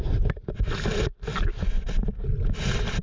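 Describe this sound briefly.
Water sloshing and rumbling around an underwater camera housing as it is moved about, in irregular loud surges with a few sharp knocks.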